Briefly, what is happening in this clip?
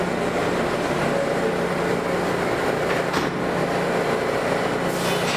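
R143 subway train shutting its doors and pulling out of the station.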